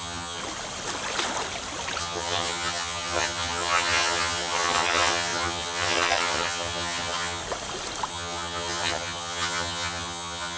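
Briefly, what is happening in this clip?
Steady watery hiss and gurgle of dental suction, with short scrapes now and then as a hand scaler works black smoker's tartar off the lower front teeth.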